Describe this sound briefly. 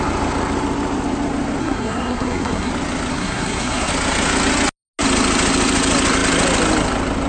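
Tractor diesel engine running steadily.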